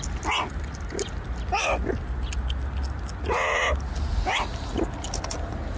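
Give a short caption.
Meerkat giving a string of short calls, about seven spread through the stretch.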